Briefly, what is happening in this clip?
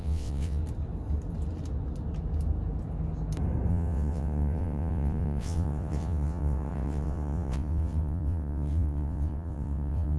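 Steady low rumble of a car in motion, engine and road noise.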